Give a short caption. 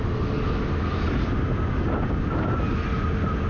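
Motorcycle engine running steadily while riding, its note drifting slightly in pitch, under a heavy rumble of wind on the microphone.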